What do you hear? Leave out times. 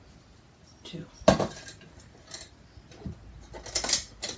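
Metal spoon clinking and scraping against a glass jar as salt is measured out.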